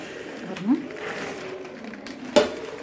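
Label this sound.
pot lid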